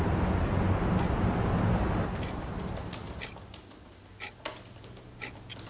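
A loud, steady wash of city ambience, a rumble like distant traffic and wind, cuts off about two seconds in. It gives way to a quiet room with a low hum and scattered sharp clicks of laptop keys being typed on.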